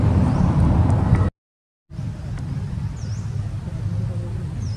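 Outdoor ambience with wind rumbling on the microphone, cut off abruptly to silence about one and a half seconds in. It then comes back quieter, with two short high bird chirps, one near the middle and one near the end.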